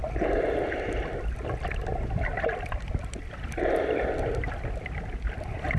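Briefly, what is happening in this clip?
A snorkeler breathing through a snorkel, heard muffled underwater through a chest-mounted GoPro's housing.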